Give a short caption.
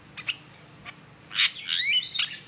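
Javan myna (jalak kebo) calling.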